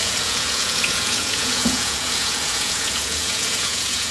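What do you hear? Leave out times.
Lemon sole frying in pans, a steady sizzle.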